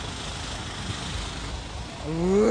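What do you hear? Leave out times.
Steady low rumble of an idling bus engine.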